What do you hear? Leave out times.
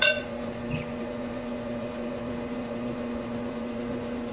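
Steady electrical hum.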